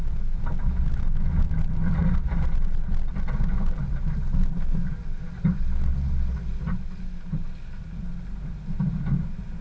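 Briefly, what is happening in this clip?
Low, continuous rumble of an off-road vehicle driving slowly over a rutted dirt track. The level swells and dips with the terrain, and scattered knocks come from jolts over the rough ground.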